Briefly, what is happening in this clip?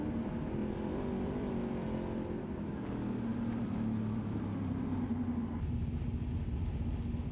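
Super Late Model dirt race car's V8 engine heard from inside the cockpit, running at low speed with its pitch gently rising and falling as the throttle comes on and off.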